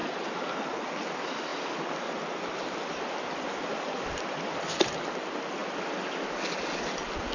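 Fast, shallow river current rushing steadily, with a single sharp click about five seconds in.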